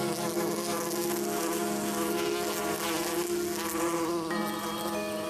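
Paper wasp beating its wings in place on the nest: a steady, pitched buzzing drone.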